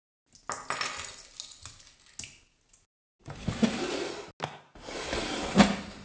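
Hands rummaging among small hard objects, which clink and rattle in three bursts, with a couple of sharper knocks in the second half.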